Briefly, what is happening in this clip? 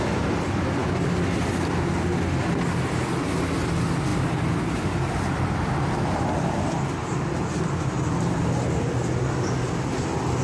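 A motor vehicle engine running steadily with a low, even hum.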